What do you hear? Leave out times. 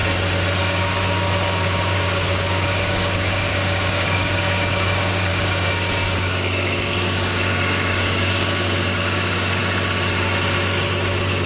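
Tractor diesel engine running steadily, heard from the driver's seat, with a round baler hitched behind.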